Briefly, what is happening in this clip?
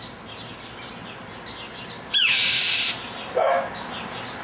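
Northern mockingbird scold-calling at a predator: a few sharp, loud calls and a harsh rasping squawk.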